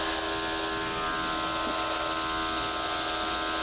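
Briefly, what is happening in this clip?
Small motor of a cordless airbrush running steadily with a hiss of air, blowing puddles of acrylic paint outward into flower shapes.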